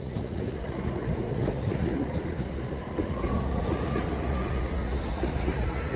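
A Class 170 Turbostar diesel multiple unit passes close by at speed, its engines running and its wheels rumbling and clattering over the rails in a steady, loud rush.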